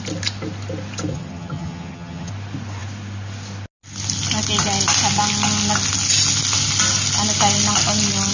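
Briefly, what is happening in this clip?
Wet bitter gourd slices being squeezed and stirred by hand in a bowl of water.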